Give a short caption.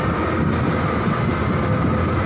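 Steady, loud drone of heavy machinery running inside a construction tunnel: a constant low hum with a steady higher whine above it.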